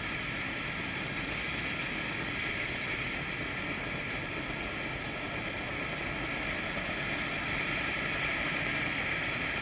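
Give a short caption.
Steady hiss and whine of a parked Boeing 737-400's auxiliary power unit running at the stand.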